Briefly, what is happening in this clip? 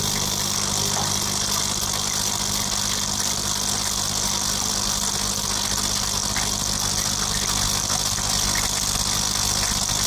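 Old coffee-machine water pump, fitted with a membrane regulator and outlet valve, running steadily as it pumps water, a constant hum with a high hiss over it.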